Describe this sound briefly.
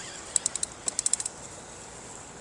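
Spinning fishing reel clicking in short ratcheting bursts with a big fish on the line.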